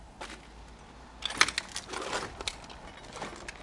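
Rustling and clattering of cardboard boxes and old junk being handled in a dumpster, with a cluster of sharp clicks and knocks about one and a half to three seconds in and a few more near the end.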